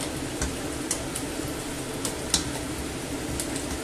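A black plastic spoon stirring chickpeas and potato chunks in a stainless steel pot, giving faint, irregular clicks as it touches the pot.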